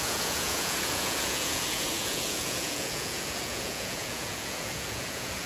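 Several artificial rockwork waterfalls pouring into a pool, making a steady rush of falling water that grows slightly fainter.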